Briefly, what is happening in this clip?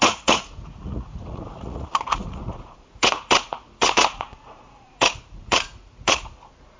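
Custom Tokyo Marui Hi-Capa 5.1 gas blowback airsoft pistol fired rapidly: about thirty sharp shots in pairs and quick strings, with short pauses between them.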